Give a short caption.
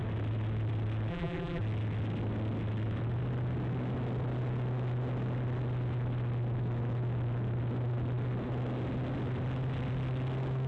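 Electric motor and propeller of a Dynam Super Cub RC plane, a loud steady drone picked up close by a camera mounted on the plane.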